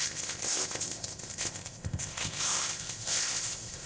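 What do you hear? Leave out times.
Trading-card pack wrappers crinkling and crumpling in the hands in a run of irregular bursts, over a steady low hum.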